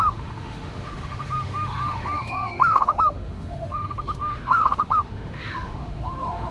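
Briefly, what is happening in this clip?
Zebra dove (perkutut) singing.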